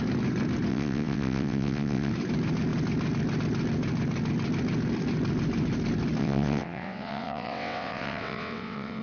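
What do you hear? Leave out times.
Powerboat inboard engine with velocity-stack fuel injection and through-transom exhaust being started.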